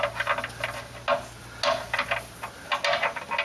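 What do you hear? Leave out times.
Engine oil dripping and splattering from the drain hole into a drain pan with a mesh screen, heard as irregular ticks and pats, as the drain plug comes free.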